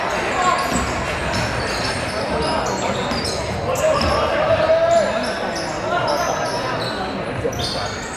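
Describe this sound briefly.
Basketball being dribbled on a wooden gym floor amid many short, high sneaker squeaks, over steady crowd chatter echoing in a large hall.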